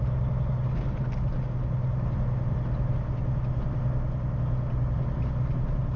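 Semi truck's diesel engine running steadily at low speed, a constant low drone.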